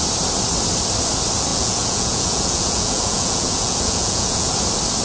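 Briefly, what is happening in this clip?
Steady white noise for soothing a baby: an even, unchanging hiss with no separate drops or events in it.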